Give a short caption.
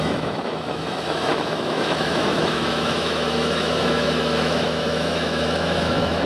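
Fendt 936 Vario tractor's six-cylinder diesel engine running steadily under load while pulling a nine-furrow plough through soil.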